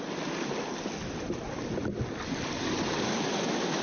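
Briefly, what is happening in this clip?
Small waves washing and splashing against jetty rocks, with wind buffeting the microphone.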